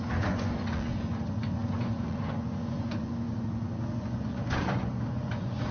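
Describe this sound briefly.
John Deere 470G excavator's diesel engine running steadily as the machine works, with irregular sharp clanks of the steel bucket knocking against broken concrete and rubble.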